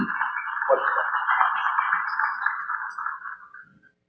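Audience applauding, sounding thin as if through a narrow audio feed, and fading out near the end.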